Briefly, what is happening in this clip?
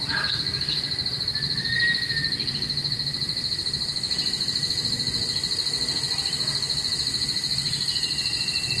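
Evening insect chorus: a steady, unbroken high trill, over a low steady rumble.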